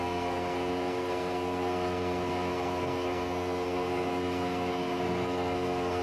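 Boat's outboard motor running at a steady cruising speed, an even hum that holds one pitch throughout, cutting off suddenly near the end.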